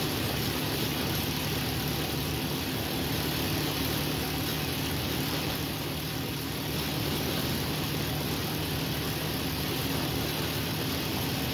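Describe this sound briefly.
Motorcycle engine running steadily at cruising speed, with heavy wind rush over the microphone.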